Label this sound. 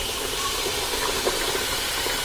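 frying food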